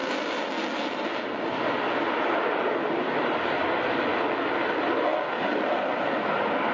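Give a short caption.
Eurofighter Typhoon's twin Eurojet EJ200 turbofans heard from the ground during a display flight: loud, continuous jet noise with tones that slowly bend in pitch as the aircraft moves across the sky.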